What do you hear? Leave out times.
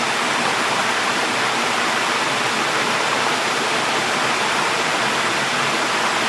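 Shallow freshwater creek running steadily over rocks, close to the water surface.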